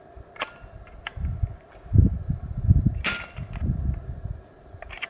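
Sharp metallic clicks of a Talon P Carbine PCP airgun being loaded by hand, its bolt worked back and forth: single clicks about half a second in, a stronger one past the middle, and a quick cluster near the end. Low rumbling handling noise runs under the middle stretch.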